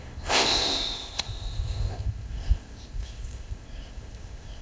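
Baitcasting reel spool spinning as the line pays out on a cast: a hissing, high whine that dips slightly and then holds steady for about a second and a half, with a sharp click partway through. A few faint ticks follow.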